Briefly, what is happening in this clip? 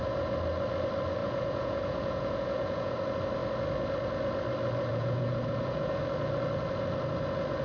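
A steady mechanical hum with a constant mid-pitched tone, unchanging throughout.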